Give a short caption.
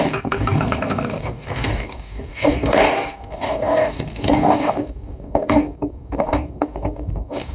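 Small tools and model parts handled on a workbench: irregular knocks, clicks and clinks.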